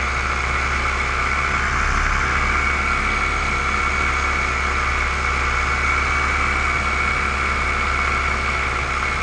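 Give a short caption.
Paramotor engine and propeller running steadily in flight, a loud continuous drone with a high whine.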